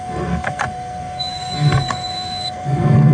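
A few soft clicks from the Lotus Evora's dash stalk button, pressed one at a time to step the clock's hour, over a faint steady whine. A low murmur of a voice comes in near the end.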